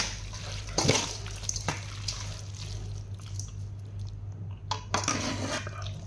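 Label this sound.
liquid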